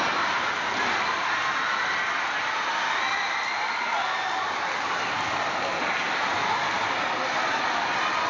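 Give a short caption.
Crowd of spectators shouting and cheering in a large gymnasium during a boxing bout.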